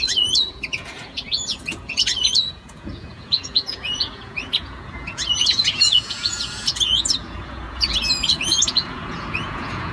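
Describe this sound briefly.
European goldfinches chirping.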